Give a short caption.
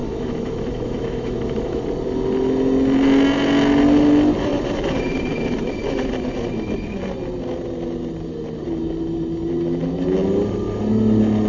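BMW E21 race car's naturally aspirated 2.7-litre M20 straight-six heard from inside the cabin, revving hard: the engine note climbs under acceleration and drops as the car slows for corners.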